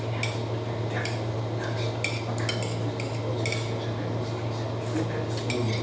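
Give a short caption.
Spoon and fork clinking and scraping on a plate while eating, many small sharp clicks at irregular intervals, over a steady low hum.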